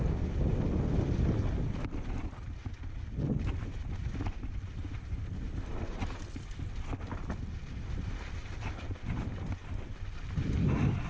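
Wind rushing over the microphone of a downhill mountain bike riding fast over loose volcanic rock, with the rumble of the tyres on gravel and scattered clatters and knocks as the bike rides over stones. The wind is heaviest for the first two seconds and surges again near the end.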